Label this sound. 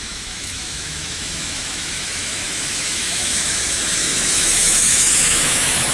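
hiss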